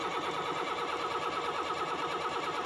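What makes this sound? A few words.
diesel engine starter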